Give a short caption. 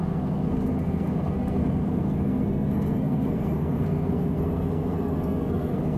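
A moving road vehicle heard from inside its cabin: a steady low engine hum with road noise.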